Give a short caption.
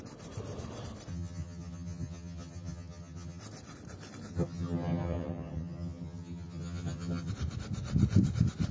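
Scotch-Brite pad rubbed by hand over the engine's cylinder head face where the tandem pump mounts: a scratchy scrubbing in uneven strokes. The pad is cleaning old gasket and silicone residue off the mating surface before the new gasket goes on.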